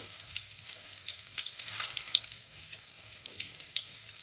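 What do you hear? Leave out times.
Battered tofu-and-egg fritters sizzling in hot oil in a wok, with many small pops. A metal spatula knocks against the wok now and then as the fritters are turned and lifted.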